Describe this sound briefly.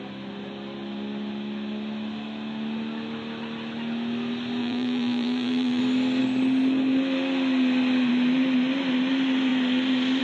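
Cummins diesel in a Chevrolet pulling truck at full throttle, dragging a weight sled, its note rising and growing louder as it comes down the track. Late in the pull the pitch wavers and sags as the load builds.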